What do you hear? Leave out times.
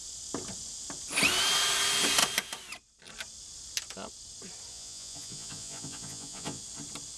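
Ryobi brushless cordless drill/driver spinning taillight screws out, in three runs.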